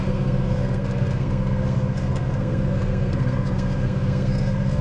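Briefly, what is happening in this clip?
Valtra N91 tractor's diesel engine running steadily under load while ploughing, heard from inside the cab.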